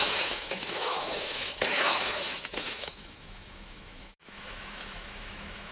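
Snail shells clattering and clinking against a metal wok as they are stirred, for about three seconds, then only a steady high hiss.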